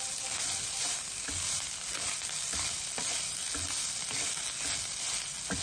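Cooked rice being stirred into a sizzling spice tempering in a kadai with a wooden spatula: a steady frying hiss with frequent sharp scrapes and knocks of the spatula against the pan.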